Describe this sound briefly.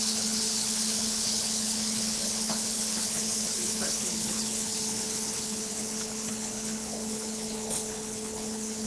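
Giant hamburger patty topped with shredded cheese sizzling on an electric griddle.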